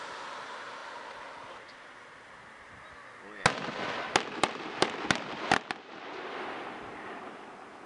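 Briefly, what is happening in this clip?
Aerial fireworks shells bursting.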